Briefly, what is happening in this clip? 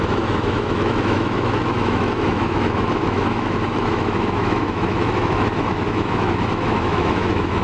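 Engine-driven rice thresher running steadily while threshing rice stalks, a loud, even machine hum under the rush of straw going through the drum.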